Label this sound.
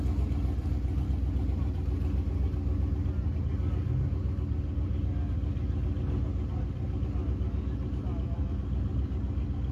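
car engine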